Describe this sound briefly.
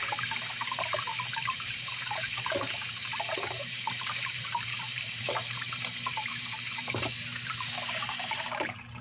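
A quick, irregular run of about ten knocks and scrapes.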